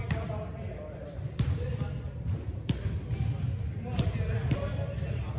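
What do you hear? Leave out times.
Volleyball hits and bounces on a hardwood gym floor.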